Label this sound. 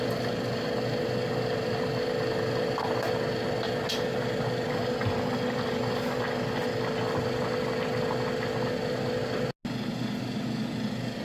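machine hum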